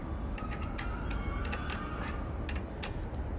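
A string of sharp, irregularly spaced light metallic clicks and taps from the tandem bicycle and its aluminium ladder being handled, with a faint thin ringing in the middle.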